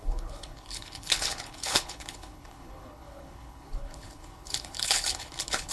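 Foil wrappers of Upper Deck Goodwin Champions trading-card packs being torn open and crinkled by hand, in two bursts: about a second in and again near the end. A couple of soft low thumps of handling come between.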